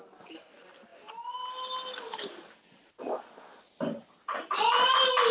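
A young child crying in the background through a participant's open video-call microphone: a short wail about a second in, then a longer, louder wail starting near the end.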